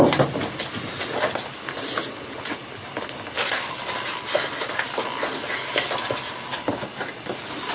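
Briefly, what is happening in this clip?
Paper handling at a desk: the pages of a study book being turned and a plastic red memorization sheet being moved over them.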